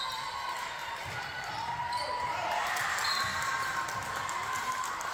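Girls' voices shouting and cheering across a gymnasium as a volleyball rally ends, with dull thuds on the wooden court floor underneath.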